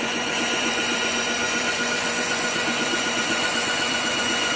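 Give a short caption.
Magnetic drill's electric motor running with a steady whine as its bit is fed slowly into a rubber ship tyre fender, the bit cutting hot enough to smoke the rubber from friction.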